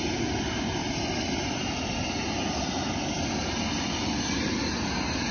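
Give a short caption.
Model jet turbine engine of a crashed RC Yak-130, still running after the crash: a steady rushing roar with a high whine and wavering tones, growing steadily louder.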